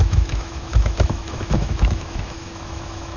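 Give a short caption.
Typing on a computer keyboard.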